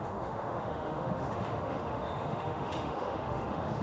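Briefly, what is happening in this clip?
Short high bird chirps and quick runs of calls come and go over a steady rumbling background noise.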